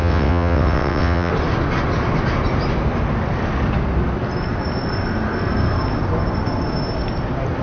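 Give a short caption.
Road traffic on a city street: cars and taxis passing in a steady low rumble.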